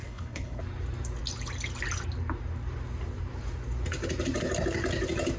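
Home-canned chicken being shaken out of an upturned glass pint jar into a glass bowl: faint taps and drips of the jar liquid, then a louder patch of wet sounds with a few soft knocks near the end as the meat slides out.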